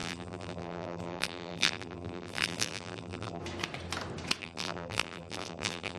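Casino chips clicking together as they are handled on the table: sharp, irregular clicks, several a second, starting about one and a half seconds in, with the soft slide of playing cards being gathered and dealt on the felt.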